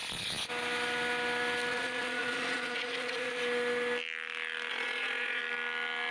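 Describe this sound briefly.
Combination woodworking machine (jointer-planer with a side cutter head) running with a steady, many-toned whine while a curved wooden piece is cut against its cutter.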